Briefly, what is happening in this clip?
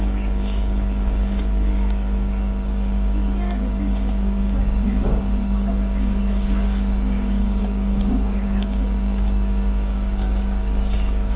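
Steady electrical mains hum: a low buzz with many fixed tones above it, and a few faint clicks.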